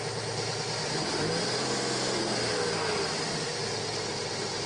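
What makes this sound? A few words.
truck engine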